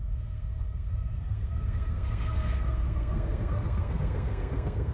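CSX freight train led by a GE ET44AH diesel locomotive coming up and passing close by: a steady low rumble of engine and wheels on rail, with a thin whine that falls slightly in pitch as the locomotive goes by, then loaded freight cars rolling past.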